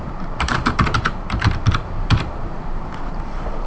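Typing on a computer keyboard: a quick run of about ten keystrokes over roughly two seconds, starting about half a second in.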